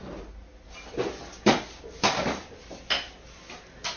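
A few sharp clattering knocks of hard objects striking each other, four in all, the loudest about one and a half seconds in, over a low steady hum.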